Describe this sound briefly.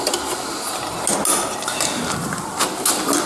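Hands handling and closing the plastic air-filter housing on a Kirloskar power weeder's engine: scattered clicks and knocks.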